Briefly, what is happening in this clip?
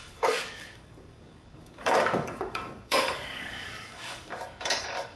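Ratchet wrench clicking in short runs as the front axle bolt is worked loose.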